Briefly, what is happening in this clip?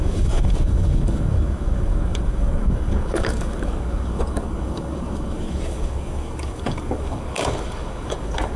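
Plastic windshield cowl panel being pried off, its retaining clips letting go with scattered sharp clicks and knocks over a low steady hum.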